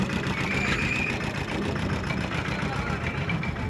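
A small engine running steadily at idle, with people talking in the background.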